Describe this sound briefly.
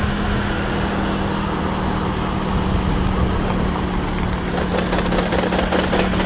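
Motorcycle cruising at steady speed: a steady engine hum under wind and road noise.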